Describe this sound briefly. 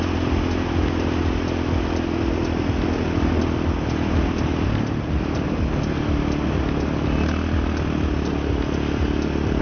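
Yamaha Raptor 700 ATV's single-cylinder four-stroke engine running under way, its pitch rising and falling with the throttle, with a couple of brief dips in between.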